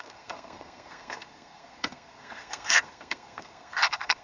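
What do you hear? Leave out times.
Young beagle puppies squeaking and yipping in short, sharp bursts while wrestling.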